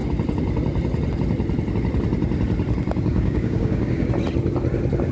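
A steady low engine drone with a fine, even pulse.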